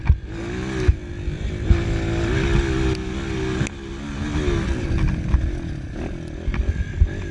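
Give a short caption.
Honda CRF230 dirt bike's air-cooled four-stroke single-cylinder engine, heard on board while riding hard: the revs rise and fall again and again as the throttle is worked. Wind noise and frequent knocks from the rough dirt track run under it.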